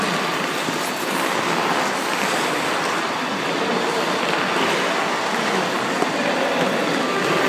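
Steady hiss of ice skate blades gliding and scraping over rink ice, with the hollow background noise of an indoor ice rink.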